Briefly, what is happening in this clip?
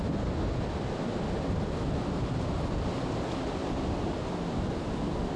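Steady rushing of fast-flowing river water close to the microphone, with a heavy low rumble.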